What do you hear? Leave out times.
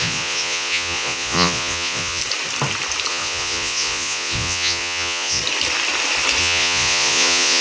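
Flour-coated chicken deep-frying in hot oil in a pan.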